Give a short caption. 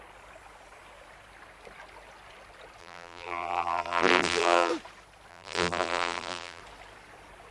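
Heavy splashing and thrashing in water in several loud bursts, with men shouting and crying out among the splashes.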